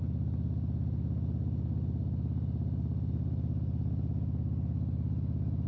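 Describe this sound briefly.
A touring motorcycle's engine running at a steady cruise, with wind and road noise.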